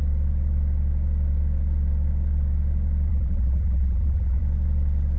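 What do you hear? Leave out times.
Heavy diesel truck engine idling steadily, a constant low hum, from a Scania S500 sitting bogged down.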